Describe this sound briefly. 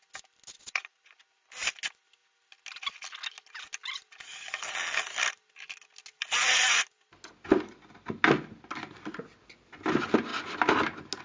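Power drill boring a hole through the wall of a plastic bucket.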